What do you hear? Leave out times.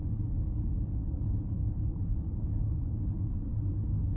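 Steady low road and engine rumble heard from inside a Renault Captur's cabin while cruising at highway speed.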